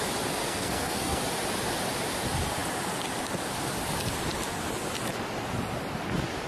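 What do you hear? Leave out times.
Waterfall's rushing water, a steady dense roar.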